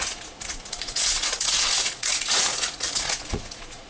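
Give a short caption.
Foil trading-card pack wrappers crinkling and tearing as packs are handled and ripped open, in irregular crackly bursts.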